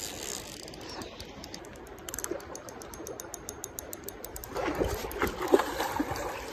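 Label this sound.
fishing reel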